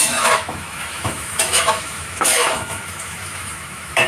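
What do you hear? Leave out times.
Metal slotted turner scraping and stirring through vegetables and meat in a stainless-steel honeycomb wok.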